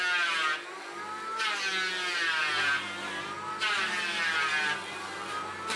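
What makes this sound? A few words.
mortising machine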